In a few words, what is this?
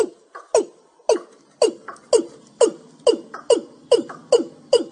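watercock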